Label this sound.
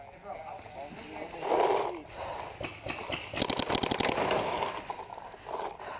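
paintball marker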